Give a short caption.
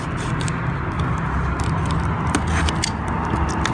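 Box cutter slitting the packing tape on a cardboard box and the box flaps being pulled open.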